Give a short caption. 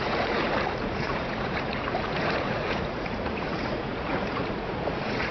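Hooked steelhead thrashing in shallow river water, a run of irregular splashes over the steady wash of the river.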